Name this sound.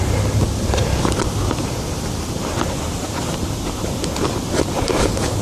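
boat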